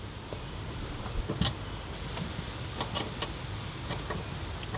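Allen key clicking in the brass service valve of a ductless mini-split outdoor unit as it is turned to open the valve: a few faint, sharp metallic clicks over a low background.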